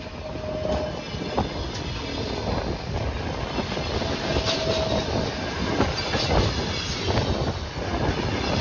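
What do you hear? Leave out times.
Passenger coaches rolling past close by: steady wheel-on-rail running noise with frequent knocks from the wheels, and a few brief squealing tones.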